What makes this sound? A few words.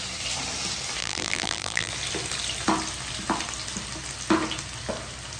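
frying oil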